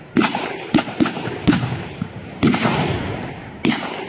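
Rifles firing blank rounds in a mock battle: about six single shots at irregular intervals, each followed by a long echoing tail.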